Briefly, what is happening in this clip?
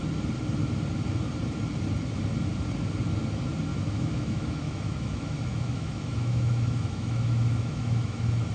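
Boeing 777-200's GE90 turbofan engines heard inside the cabin from a seat beside the engine, a steady rumble while the airliner taxis before takeoff.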